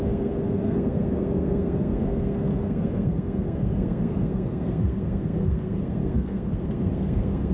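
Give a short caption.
Airbus A320 cabin noise during the landing rollout: a steady low rumble of the engines and wheels on the runway, heard through the cabin over the wing.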